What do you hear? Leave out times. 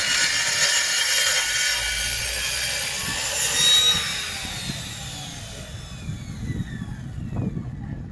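Handheld electric circular saw cutting a board.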